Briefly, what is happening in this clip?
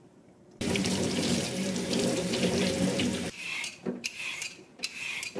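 Plastic wrap crinkling as a supermarket tray of octopus is unwrapped.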